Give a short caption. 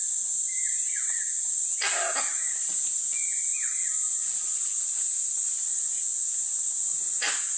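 Steady, high-pitched insect drone of a forest chorus.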